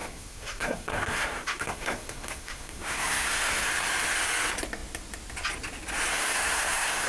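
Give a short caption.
A replica prop gauntlet being handled and turned over on a newspaper-covered table: scattered clicks and knocks.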